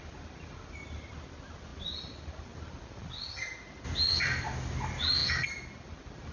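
Caged grey francolin calling: short high notes, each falling quickly in pitch, spaced every second or so, with a louder, busier run of calls about three and a half seconds in that lasts a second and a half.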